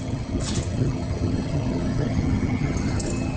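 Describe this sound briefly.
A small dog's claws scratching and rustling a blanket in a few short bursts.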